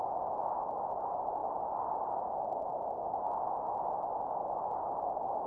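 A steady, muffled rush of wind noise with the highs cut away, holding an even level throughout.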